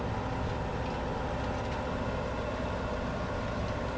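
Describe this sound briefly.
John Deere 6403 tractor's diesel engine running steadily under load as it pulls a row-crop cultivator through a bean field.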